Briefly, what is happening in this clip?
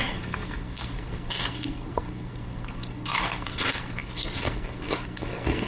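Biting into and chewing peeled sugarcane close to the microphone: irregular crunches.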